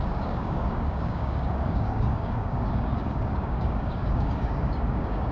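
Steady low rushing outdoor noise with a few faint, short high chirps.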